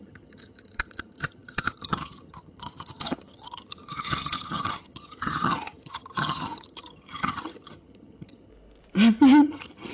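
Close-miked crunching and chewing of kohakutou, a Japanese agar jelly candy with a crisp sugar crust, with many small crackles and wet chews. Near the end a short, loud laugh into the microphone is the loudest sound.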